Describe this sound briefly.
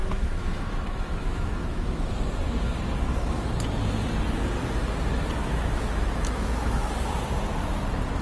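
Street traffic.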